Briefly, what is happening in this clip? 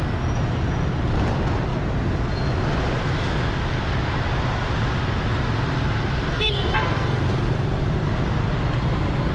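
Steady road traffic noise.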